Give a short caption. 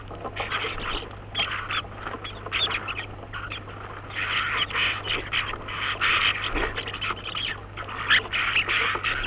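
A flock of bramblings chattering and calling continuously at a feeder, many birds at once in a dense, unbroken twitter.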